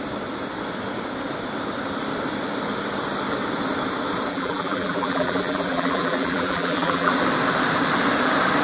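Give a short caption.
Shelled corn pouring from a grain elevator downspout into a hopper rail car.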